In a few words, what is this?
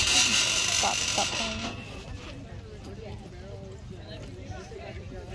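voices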